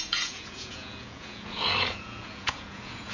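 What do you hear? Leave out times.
Butcher's knife being honed against another steel blade: a few quick metallic scrapes of metal on metal.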